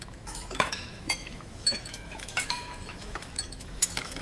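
Cutlery clinking against plates and bowls as several people eat: scattered sharp clinks, about one or two a second, a few of them ringing briefly.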